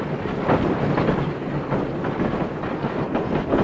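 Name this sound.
steam train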